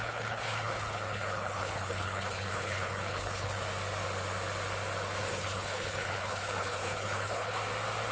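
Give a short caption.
Heavy diesel engine of earthmoving machinery running, its speed stepping up and down several times.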